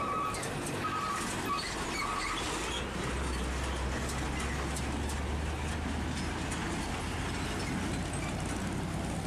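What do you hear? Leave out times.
Heavy diesel container trucks and other traffic passing close by: a steady engine rumble with tyre and road noise.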